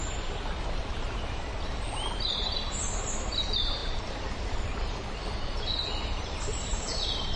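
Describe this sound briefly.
Birdsong.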